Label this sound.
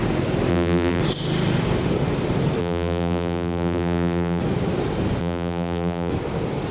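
go-kart engine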